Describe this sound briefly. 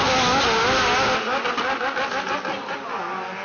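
Drag-racing car engines at full throttle.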